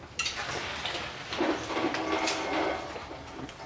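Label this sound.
spray nozzle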